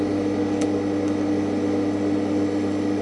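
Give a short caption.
DC TIG welding arc from an R-Tech TIG 261 inverter welder, brazing silicon bronze onto a cast iron gearbox: a steady electric hum with faint scattered crackles, held at an even pitch throughout.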